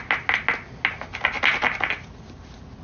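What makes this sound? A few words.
hammerstone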